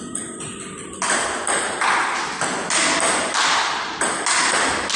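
Table tennis ball clicking off the paddles and the table in a fast rally, about three sharp hits a second, starting about a second in after a brief lull.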